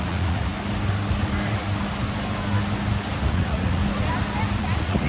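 Motorboat engine running at a steady high drone while towing, over the rush of churning water and wake.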